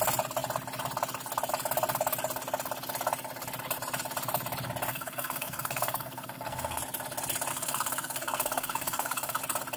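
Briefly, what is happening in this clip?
Scroll saw running, its fine blade cutting intricate fretwork in paper-patterned plywood: a steady rapid chatter of blade strokes over a constant motor hum.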